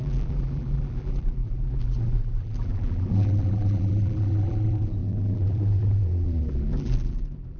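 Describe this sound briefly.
Car engine heard from inside the cabin, pulling hard through an autocross course, its pitch stepping and sliding up and down with throttle and gear changes.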